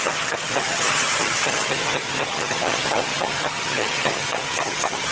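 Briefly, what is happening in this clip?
Lasting pliers tapping and clicking as a leather boot upper is stretched over the last and tacked down, over a steady hiss.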